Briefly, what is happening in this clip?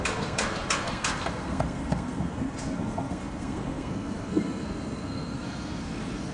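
Steady low rumble of a car driving slowly, heard from inside.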